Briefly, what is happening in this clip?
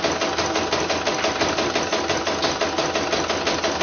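CNY computerized embroidery machine stitching a design: rapid, even needle strokes at a steady speed as the hoop moves, test-running after its rotary hook has been refitted.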